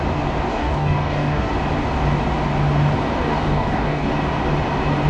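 KTX high-speed train on a far track pulling slowly out of the station, giving a steady low hum and rumble.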